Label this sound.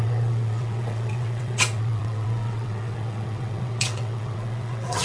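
toilet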